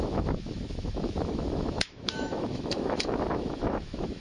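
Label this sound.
rifle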